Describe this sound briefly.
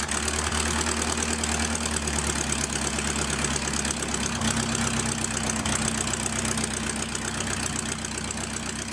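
A de Havilland Tiger Moth's four-cylinder Gipsy Major engine idling steadily just after being started by hand-swinging the propeller.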